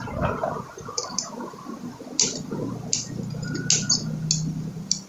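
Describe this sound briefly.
Bonsai pruning scissors snipping off small branches and leaves: sharp, irregular clicks, about fifteen of them.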